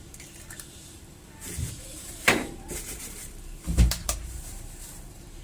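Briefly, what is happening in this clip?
Eggs being cracked and broken open by hand over a glass bowl.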